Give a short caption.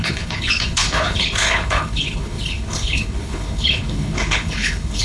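Soft chirping and chattering from a pet budgie and Quaker parrot (monk parakeet), short high notes coming in quick clusters, faint over a low room hum.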